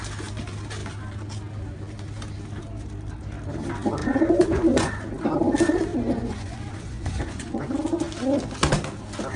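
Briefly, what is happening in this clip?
Domestic pigeons fighting: repeated cooing.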